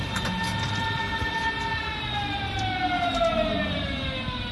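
Berlin S-Bahn electric train's traction motors whining at a steady pitch, then falling steadily in pitch from about two seconds in as the train slows into a station, over the low rumble of the carriage running on the track, heard from inside the car.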